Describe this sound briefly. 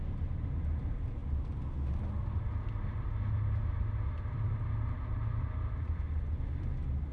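BMW 530d's straight-six turbodiesel engine and road noise heard from inside the cabin while the car is driven hard, a loud steady low drone. The engine note rises and falls a few times as the car accelerates and slows for corners.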